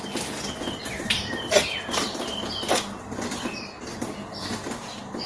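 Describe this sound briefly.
Curved Victorinox knife cutting along a hake's backbone on a plastic cutting board: irregular scrapes and taps as the blade works through the fish and touches the board.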